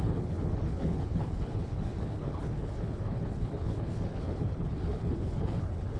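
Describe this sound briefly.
MAN GTW 72 suspension railway car of the Wuppertal Schwebebahn running along its track, heard from on board: a steady low rumble with no pauses.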